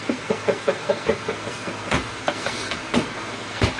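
Muffled closed-mouth laughter, a quick run of short hums about five a second, from a person with a whole bouillon cube in the mouth. It is followed by three sharp clicks in the second half.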